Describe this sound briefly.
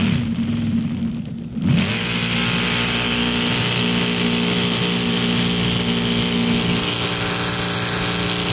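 Motorised Lego V6 engine model running with a steady whir.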